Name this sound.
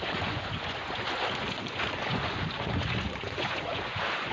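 wind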